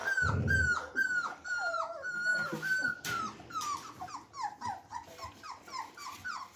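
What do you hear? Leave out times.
A litter of 26-day-old puppies whining and yelping.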